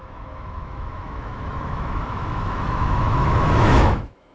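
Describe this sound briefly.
Soundtrack riser effect.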